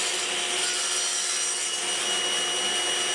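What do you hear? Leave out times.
Table saw running with a steady whine, cutting wooden picture-frame molding on a miter sled.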